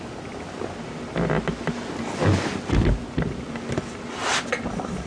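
Light handling noise: a few soft clicks and taps and brief rustling, with one sharper knock about two and a half seconds in.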